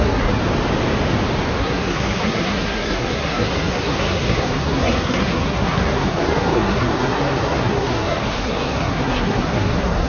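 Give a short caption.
Gale-force wind and lake waves breaking against a pier and breakwater: a steady rushing noise that swells now and then with the gusts and surf.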